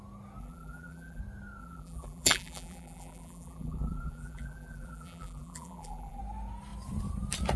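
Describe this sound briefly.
A faint siren wailing.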